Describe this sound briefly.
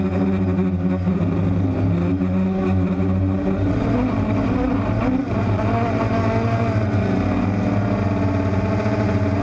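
DJI Phantom quadcopter's motors and propellers whining steadily, as heard from the drone's own onboard camera. Several tones shift together in pitch as it manoeuvres.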